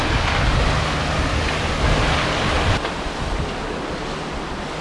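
Wind buffeting the microphone in uneven low gusts, over a steady rushing hiss.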